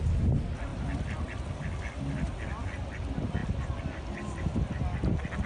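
A group of ducks swimming on a river, calling with short, repeated quacks many times over. A single loud thump comes about half a second in.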